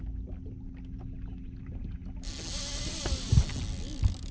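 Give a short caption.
Boat motor running steadily with a low hum under faint ticks and splashes of water against the hull.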